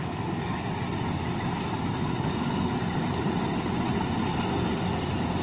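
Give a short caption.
Rice combine harvester's engine and machinery running steadily.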